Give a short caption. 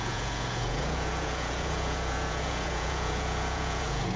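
Toro Z-Master 4000 zero-turn mower's engine running.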